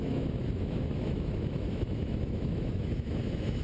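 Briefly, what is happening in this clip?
Motorcycle engine running under way on a winding road, its note rising and falling with the throttle.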